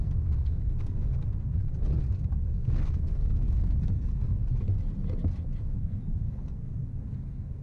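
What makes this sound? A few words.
motorhome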